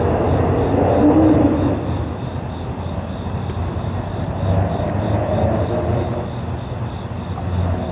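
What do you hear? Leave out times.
Crickets chirping in a steady, pulsing chorus over a low rumble of distant traffic.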